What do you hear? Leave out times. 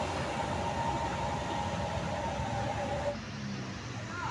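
Road traffic on a steep bend: heavy truck and car engines running, with held vehicle-horn tones.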